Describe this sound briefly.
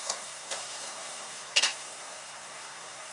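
Egg fried rice sizzling in a wok over a gas flame, with a steady hiss of frying. A metal ladle scrapes the wok and strikes it in sharp, irregular clanks, several of them in quick clusters.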